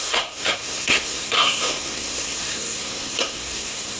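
Metal spatula stirring fried rice in a stainless-steel sauté pan, clacking and scraping against the pan, over a steady sizzle of frying. The sharp clacks come several times in the first second and a half, then twice more near the end.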